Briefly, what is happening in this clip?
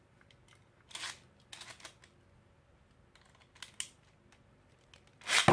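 Two Infinity Nado spinning tops with metal battle rings, spinning and colliding in a clear plastic stadium.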